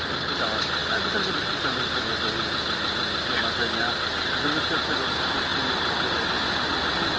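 A van engine idling steadily, under quiet, low conversation.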